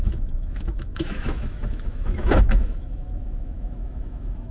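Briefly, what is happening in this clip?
Rapid light clicks and rattles of small hard objects being handled, like keys jangling.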